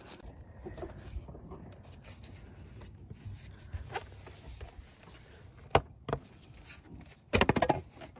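Scattered clicks and knocks of hand work on the car's door trim, with a sharp click about six seconds in and a quick rattling run of clicks near the end.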